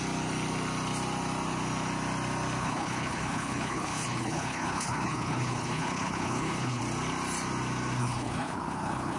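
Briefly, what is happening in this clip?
The small engine of a GDHM21 slipform concrete curb machine runs steadily as the machine extrudes a curb.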